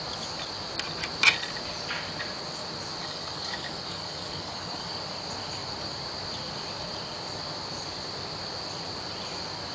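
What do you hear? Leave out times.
Wooden Honiton lace bobbins clicking lightly against one another as they are lifted and passed over and under the coarse thread.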